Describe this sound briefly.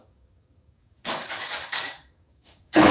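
Gloved hands scooping concrete mix out of a plastic mixing tub and packing it into wooden curb forms: irregular scraping and plopping.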